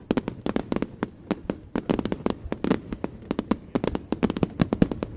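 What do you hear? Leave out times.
Fireworks display in full barrage.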